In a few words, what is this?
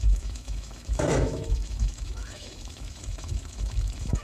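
cooking pan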